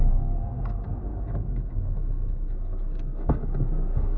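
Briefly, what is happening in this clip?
Car's engine and road rumble heard from inside the cabin as it rolls up and stops.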